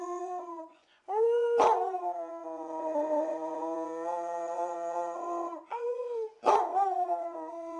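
Basset hound howling: long, steady-pitched howls one after another, broken by two short pauses for breath. The middle howl lasts about four seconds.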